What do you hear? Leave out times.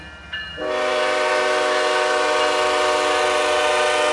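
Approaching Union Pacific freight locomotive.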